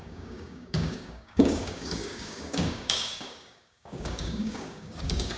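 Bifold closet doors being pulled open: the hinged panels fold and slide along their track with several knocks, the loudest about one and a half seconds in, and a longer sliding stretch near the end.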